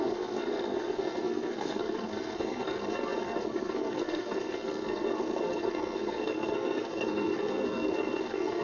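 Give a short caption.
Thin stream of tap water running steadily from a kitchen faucet onto the drain basket of a stainless-steel sink.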